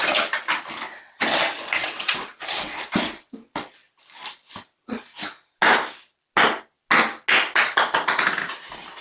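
Rustling and scraping as a fabric cat-toy play mat is handled and lifted off a laminate floor, followed in the second half by a run of sharp, loud knocks.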